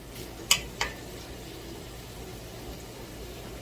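Vegetables sizzling faintly and steadily in a hot skillet, with two sharp clicks close together about a second in.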